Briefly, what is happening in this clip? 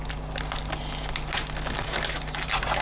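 Plastic snack wrapper crinkling and crackling in gloved hands as it is handled, in irregular bursts.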